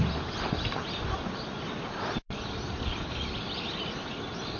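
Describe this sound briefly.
Outdoor village ambience.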